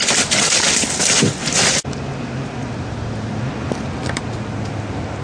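Footsteps crunching on a thin layer of snow over a trail for about two seconds, about two steps a second, then they cut off suddenly. After that a faint steady low hum remains, with a couple of small clicks.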